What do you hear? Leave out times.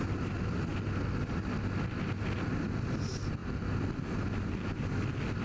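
Honda CG 150 Fan single-cylinder four-stroke motorcycle engine running steadily while riding at a constant speed, with a steady low hum under an even rush of noise.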